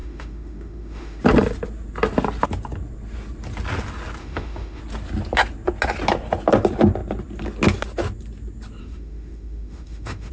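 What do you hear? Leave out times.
Kitchen knife cutting vegetables on a wooden cutting board. The strokes come as scattered, irregular sharp knocks.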